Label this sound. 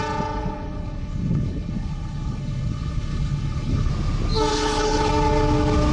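train horn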